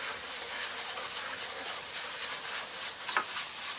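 Melted butter and oil sizzling steadily in a frying pan, with one light tap about three seconds in.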